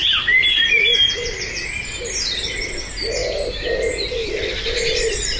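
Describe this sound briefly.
Dawn chorus recording: many birds chirping and singing at once, faint.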